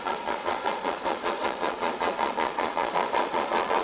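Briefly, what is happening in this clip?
A rake of vintage goods wagons rolls past on jointed track, rumbling and clattering in a rhythm over the rail joints.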